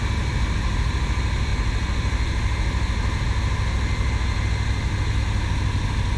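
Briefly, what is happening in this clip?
Piper PA-18 Super Cub's single piston engine and propeller droning steadily in flight, heard from inside the cockpit.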